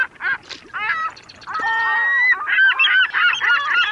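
Birds honking: a quick run of short calls, about three a second, then a longer held call near the middle, and many calls overlapping toward the end.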